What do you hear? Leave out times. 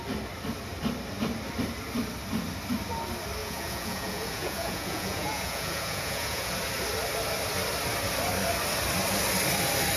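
GWR Castle class steam locomotive 7029 arriving.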